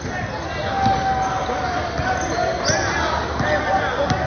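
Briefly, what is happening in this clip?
Basketball thudding on a hardwood gym floor during a game, with a few short high sneaker squeaks, over indistinct voices and shouts echoing in a large gym.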